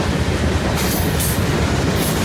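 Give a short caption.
Freight train of covered hopper cars rolling past close by.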